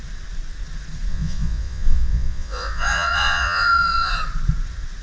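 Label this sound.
rooster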